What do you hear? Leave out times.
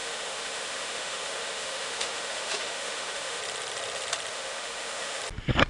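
A steady, even whirring hiss fades in and holds, broken by a few faint clicks.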